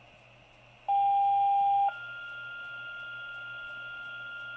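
Motorola Minitor fire pager sounding a two-tone sequential page: after some faint radio hiss, a loud lower tone holds for about a second and then jumps straight to a higher, quieter tone held for about three seconds. This is the alert tone that calls the volunteer fire department out to a structure fire.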